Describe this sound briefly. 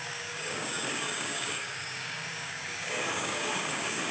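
Angle grinder grinding steel.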